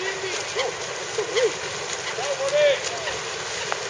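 Outdoor ambience of a lake swimming race: a steady hiss of wind and splashing water, with several short faint calls rising and falling over it.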